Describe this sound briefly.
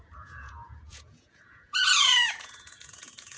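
Baby Alexandrine parakeet chicks calling while being fed.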